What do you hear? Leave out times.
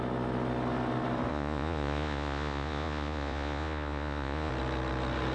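Parajet Maverick paramotor in flight: its Vittorazi Atom 80 single-cylinder two-stroke engine and propeller running at a steady cruise throttle, loud and even.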